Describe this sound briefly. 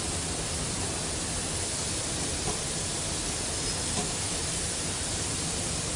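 Steady rushing hiss of a robotic paint spray booth: robot spray guns spraying paint amid the booth's airflow, over a low machine hum.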